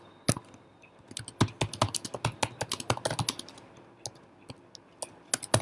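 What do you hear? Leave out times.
Typing on a computer keyboard: runs of quick key clicks, broken by a few brief pauses.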